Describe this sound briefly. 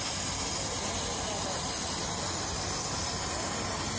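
Plasma cutting torch on a rail-mounted cutting carriage, fed by a CUT100 inverter plasma cutter, hissing steadily as its arc cuts through steel plate.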